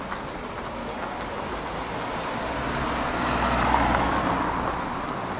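Tram running, its rumble and rolling noise swelling to a peak about three and a half seconds in and then easing off.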